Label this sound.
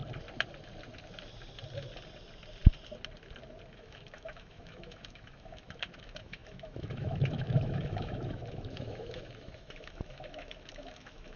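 scuba bubbles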